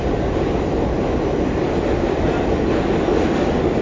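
New York City subway train running through the tunnel, heard from inside the car: a steady, loud rumble of wheels and car body.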